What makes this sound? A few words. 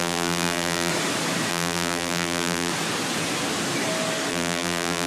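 water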